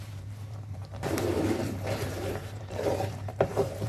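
Wooden spatula stirring boiled red kidney beans in thick masala in a metal karahi during the bhuna (frying-down) stage. The stirring grows louder about a second in, with a few light knocks against the pan a little past halfway, over a steady low hum.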